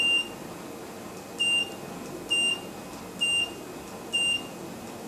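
Handheld FHM2A02 optical multimeter giving six short, high key-press beeps, about a second apart. Each beep confirms a press of the up/down keys while scrolling through stored power readings.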